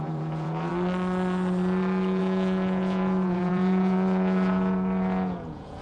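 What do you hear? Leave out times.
Gasoline engine of a radio-controlled aerobatic airplane in flight, a steady pitched drone.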